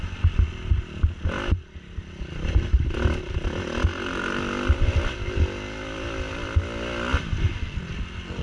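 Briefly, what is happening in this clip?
Dirt bike engine revving up and down as it is ridden along a rough wooded trail, with frequent knocks and clatter from the bumps.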